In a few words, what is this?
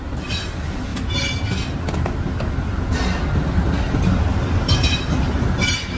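lathe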